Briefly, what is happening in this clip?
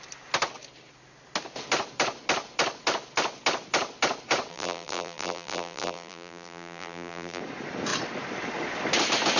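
Machine-gun fire, including .50 calibre guns.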